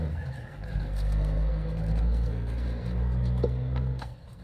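A motor running with a low, steady hum that cuts off suddenly about four seconds in, with a few light clicks over it.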